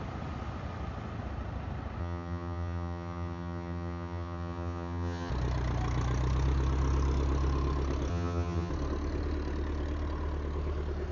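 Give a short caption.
Tractor engine idling steadily with a low, even note.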